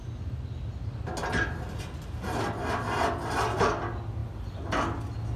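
Steel parts of a swing grill scraping against each other as a grate and its fittings are worked on the upright steel post: three rasping scrapes, the longest in the middle.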